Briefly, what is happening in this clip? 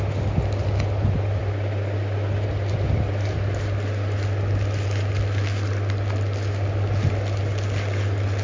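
A steady low hum, with scattered crinkles and clicks of a plastic courier mailer being handled and cut open with scissors.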